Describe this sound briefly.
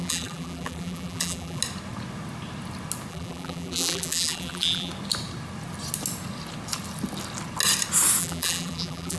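Chopsticks and a metal spoon tapping and scraping on a metal baking tray, gathering the last noodles and chili flakes.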